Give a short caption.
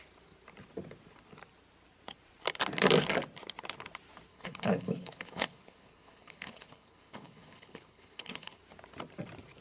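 Crinkling and rustling of a foil-lined freeze-dried meal pouch being torn open and handled, in scattered bursts.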